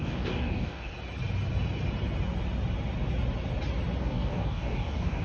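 Steady low rumble of idling vehicle engines, dipping briefly a little over half a second in.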